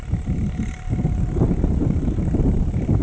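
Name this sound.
tractor engine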